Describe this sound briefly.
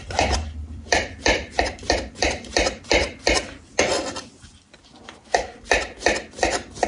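Kitchen knife slicing button mushrooms on a plastic cutting board.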